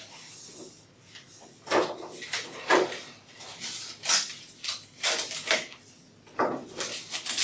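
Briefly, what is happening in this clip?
Hands working among the plastic ingredient canisters and mixing units of a coffee vending machine.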